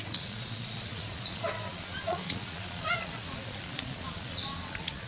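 Several short, high chirping calls from small animals, each bending up and down in pitch, scattered over a steady low rumble. The sound cuts out briefly just after the start.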